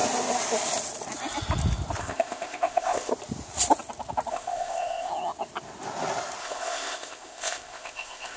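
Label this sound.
chicken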